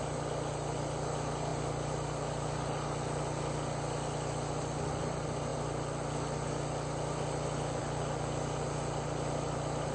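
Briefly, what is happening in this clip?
13-horsepower high-pressure washer engine running steadily at full load while its double-barrel lance blasts a high-pressure water jet into plywood, the jet's spray hissing over the engine.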